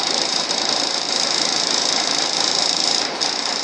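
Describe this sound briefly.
Cabin noise on the upper deck of a moving Volvo double-decker bus: a steady hiss and rattle over the drone of the running bus.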